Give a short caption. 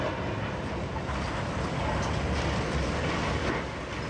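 Demolition in progress: a long-reach demolition excavator's hydraulic crusher jaw crunches through a concrete building, with the machine's engine running and concrete and debris cracking and falling.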